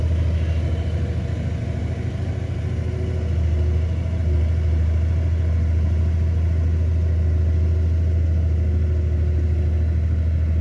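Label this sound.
bulldozer engine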